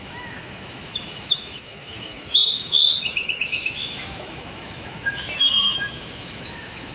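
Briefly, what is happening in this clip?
Birds singing and calling outdoors.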